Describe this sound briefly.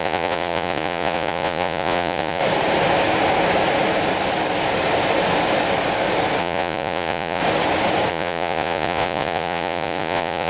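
Steady, unbroken rushing hiss of air in a spray booth as a compressed-air spray gun applies spray-on chrome, with the booth's ventilation running underneath.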